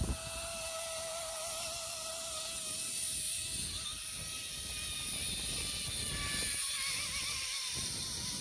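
Zipline trolley pulleys running along the cable: a steady whirring whine over a rushing noise, the pitch falling near the end as the rider slows toward the landing platform.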